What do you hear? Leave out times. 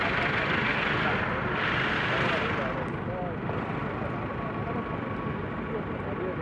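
Several tractor engines running as a line of tractors pulls away.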